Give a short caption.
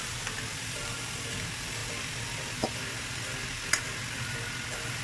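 Mixed vegetables frying in a pan with a steady sizzle.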